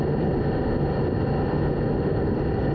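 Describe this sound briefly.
Yamaha MT-10's inline-four engine running steadily at low speed, under a steady rush of noise.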